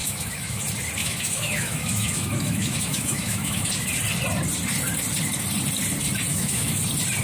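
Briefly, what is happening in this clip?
Rain falling, with a few faint bird chirps.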